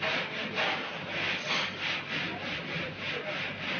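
Block of white cheese rasped on a hand grater: rhythmic scraping strokes, about three a second.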